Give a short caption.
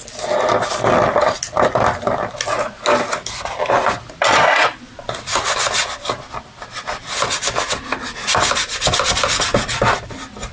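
Cardstock being handled, pressed and rubbed by hand as the glued flaps of a small paper box lid are set, with irregular rustling and scraping.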